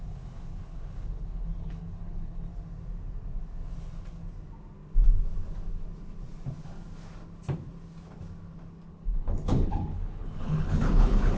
Innenstadt - St. Ulrich-Dom, Augsburg, Germany - Elevator in "Müller" drugstore
7 November 2012, 16:08